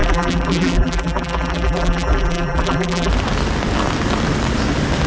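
Steady rain falling on a city street: a dense patter of drops over a low rumble, with a few louder knocks about half a second in.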